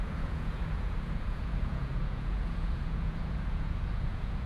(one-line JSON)
{"title": "成功光影公園, Zhubei City - in the Park", "date": "2017-05-07 13:32:00", "description": "construction sound, Traffic sound, sound of the birds", "latitude": "24.82", "longitude": "121.03", "altitude": "35", "timezone": "Asia/Taipei"}